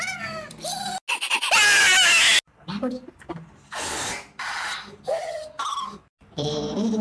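A man's voice making exaggerated wordless exclamations and cries, broken by abrupt cuts, with a very loud, harsh burst about one and a half seconds in that lasts about a second.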